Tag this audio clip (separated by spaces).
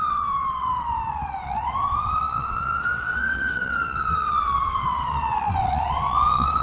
ambulance lit loud